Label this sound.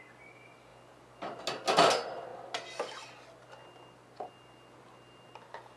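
ceramic tile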